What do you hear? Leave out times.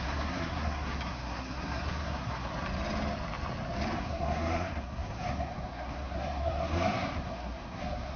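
Old Opel Kadett's four-cylinder engine running as the car is driven slowly forward and up loading ramps.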